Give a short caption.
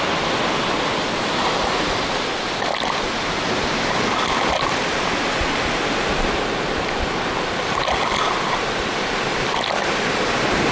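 Ocean waves washing steadily on the shore, with a few short, sharper sounds standing out now and then.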